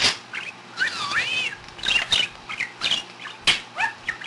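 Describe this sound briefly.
Pet budgerigar chattering: a fast, continuous stream of warbles, squeaky whistles and sharp clicks, the bird's mimicked talking.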